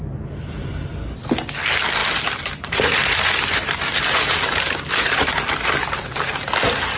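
Crumpled brown kraft packing paper crinkling and rustling as it is pulled apart by hand. It starts about a second in, with a few sharp crackles, the loudest about two and a half seconds in and near the end.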